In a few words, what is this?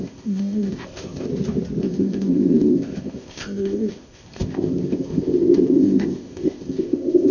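pigeon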